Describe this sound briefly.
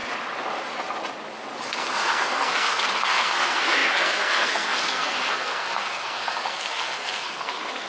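Car tyres running through slush and puddles, a steady wet hiss heard from inside the car.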